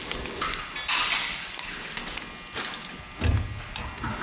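Handling noises from wiring a wall switch: scattered small clicks, a brief scraping rustle about half a second in, then a soft thump and another short rustle near the end.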